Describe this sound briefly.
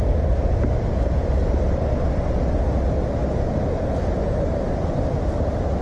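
Steady engine and road rumble heard from inside a moving bus.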